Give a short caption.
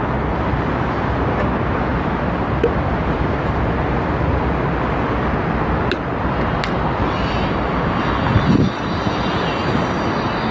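Distant jet engines of a Boeing 787 at low thrust as it taxis and lines up on the runway, a steady rumbling roar.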